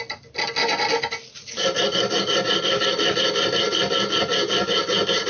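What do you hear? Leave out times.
Flat hand file scraping back and forth across the rusty steel shank of a 1940s Irwin screwdriver in quick, steady strokes, breaking off briefly a few times after the midpoint.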